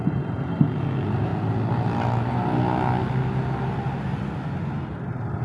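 Massey Ferguson 385 tractor's four-cylinder diesel engine running at low speed as it reverses down a steel loading ramp, the engine note lifting slightly around two to three seconds in. A couple of sharp knocks sound in the first second.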